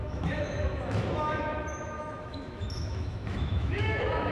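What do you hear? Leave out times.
A futsal game in a sports hall: the ball being kicked and bouncing on the wooden floor, with short high shoe squeaks and players shouting to each other, all echoing in the large hall.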